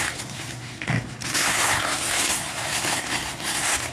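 Gift wrapping crinkling and tearing as a package is opened by hand, with a sharp click about a second in and the loudest rustling just after.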